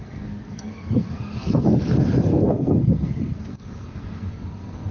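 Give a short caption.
Car interior noise as the car rolls slowly: a steady low engine and road rumble.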